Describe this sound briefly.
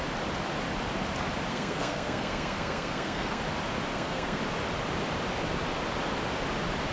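Steady rush of flowing creek water, an even hiss that does not change.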